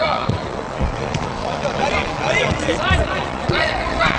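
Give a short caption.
A football being kicked on an artificial-turf pitch, a few sharp knocks of boot on ball, over players shouting to one another during play.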